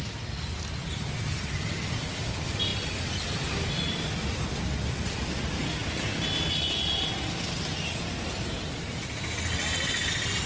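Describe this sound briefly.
Street traffic noise: a steady low rumble of passing vehicles.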